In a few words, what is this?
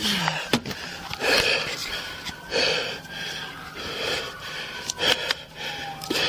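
breathing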